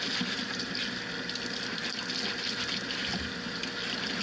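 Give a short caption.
Kitchen tap running steadily into a stainless steel sink as potatoes are rubbed and scrubbed under the stream, with a few faint knocks.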